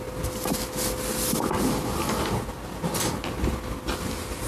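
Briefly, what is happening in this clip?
Handling noises as a sheet of drawing paper is slid and turned on a wooden desk: scattered rustles, taps and knocks.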